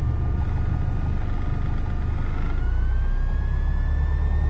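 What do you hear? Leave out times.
Piper PA-28-180's four-cylinder Lycoming engine running at low power in the cabin as the aircraft rolls out after landing, a steady low drone.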